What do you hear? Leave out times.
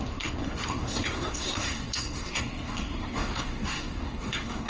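Close-up eating sounds: wet smacking, sucking and chewing as sea snail meat is pulled from its shell and eaten, in irregular sharp clicks and smacks.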